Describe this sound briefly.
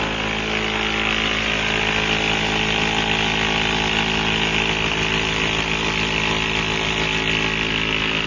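Rotary log peeling machine cutting a log into OSB strands: a steady electric-motor hum under a loud hissing rasp of the knife shaving wood.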